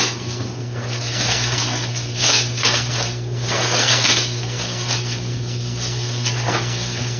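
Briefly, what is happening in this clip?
Clear plastic wrap rustling and crinkling as it is peeled and pulled off a metal ring, in a string of short rustles.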